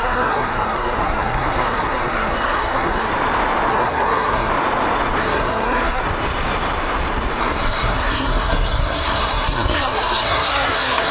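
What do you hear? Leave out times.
Jet airliner engine noise throughout.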